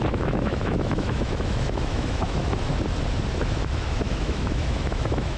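Heavy wind rushing and buffeting the microphone aboard a speedboat under way, with the boat's engine and water noise underneath.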